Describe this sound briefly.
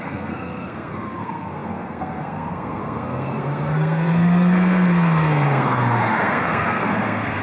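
Police siren wailing.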